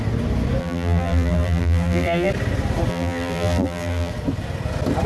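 A steady low engine rumble, like a motor vehicle idling nearby, with voices in the background. There is a single sharp knock about three and a half seconds in.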